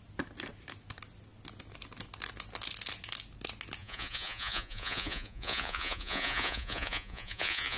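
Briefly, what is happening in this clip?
Foil wrapper of a Yu-Gi-Oh! Maximum Gold El Dorado booster pack being torn open and crinkled by hand.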